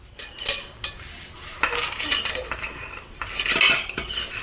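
Clinks and knocks of dishes and a cooking pot as cooked crabs and clams are tipped from a bowl onto a plate, the loudest clink a little under four seconds in. Crickets chirr faintly and steadily behind.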